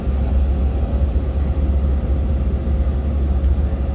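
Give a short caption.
Steady airliner cabin noise on the approach to landing: a deep, even rumble of the jet engines and rushing air heard from inside the cabin.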